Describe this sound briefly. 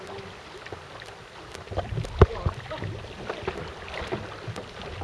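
Outrigger canoe (va'a) under paddle: a steady rush of water along the hull and wind, with the splashes of paddle strokes and many small sharp clicks.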